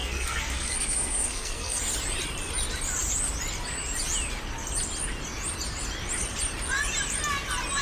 Thamesmead, UK - Birds of Southmere Park Way
Recorded with a stereo pair of DPA 4060s and a Marantz PMD661.